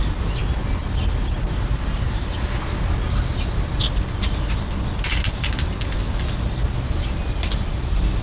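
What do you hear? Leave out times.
Scattered small clicks and taps of hands handling cucumber seeds and small plastic cups on a stone countertop.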